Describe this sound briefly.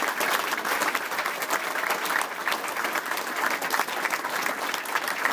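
A large seated audience applauding steadily, a dense run of hand claps with some cheering mixed in.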